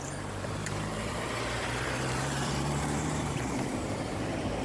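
A motor vehicle's engine running, a steady low hum that grows slowly louder.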